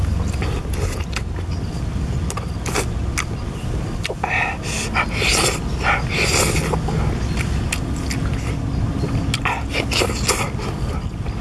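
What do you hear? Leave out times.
A person eating roast chicken by hand.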